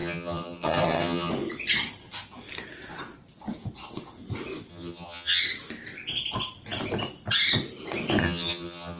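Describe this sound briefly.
Canary chicks cheeping: short high chirps, many sliding quickly in pitch, at irregular intervals.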